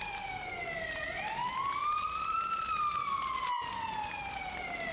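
Fire truck siren wailing, its pitch slowly falling and rising in long sweeps of a few seconds. It cuts out for an instant a little before four seconds in.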